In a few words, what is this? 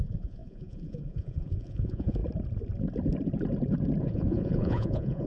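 underwater water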